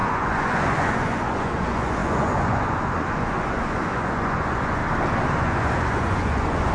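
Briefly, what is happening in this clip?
Steady road traffic noise from cars on the bridge, swelling now and then as vehicles pass.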